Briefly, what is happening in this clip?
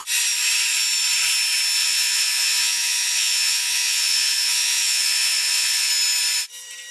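Scattered clicks and knocks of tools and steel being handled.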